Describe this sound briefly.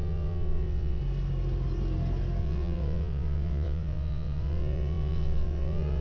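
JCB 403 Plus compact loader's diesel engine running steadily, heard from inside its cab as it drives with a round bale on the loader.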